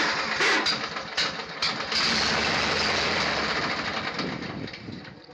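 Riding lawn mower's newly swapped-in engine running loudly just after starting, then dying down near the end.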